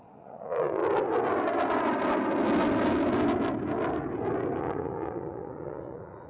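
Boeing EA-18G Growler's twin General Electric F414 engines in afterburner as the jet turns overhead: a loud jet rush that comes in suddenly about half a second in, with crackling through the middle, then fades away.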